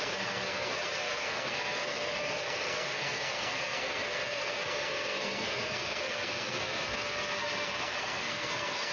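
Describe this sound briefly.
Model trains running on the layout: electric motors whining steadily and wheels rolling on the rails.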